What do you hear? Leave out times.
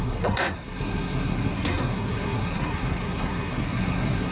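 An engine running steadily at a constant speed.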